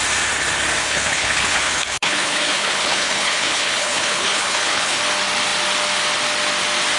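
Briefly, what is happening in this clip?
Freshly rebuilt Willys L134 four-cylinder flathead engine running during its break-in run.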